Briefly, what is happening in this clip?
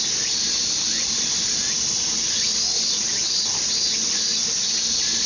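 Steady high-pitched drone of insects, with flamingos calling over it.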